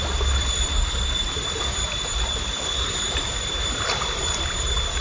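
A shallow, rocky river flowing over a riffle, a steady rushing of water.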